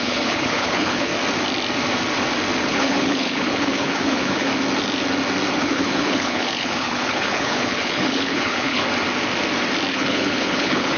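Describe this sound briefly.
Automatic bag-making machine with a Newlong industrial sewing head running steadily: a continuous mechanical clatter of the stitching and feed mechanism.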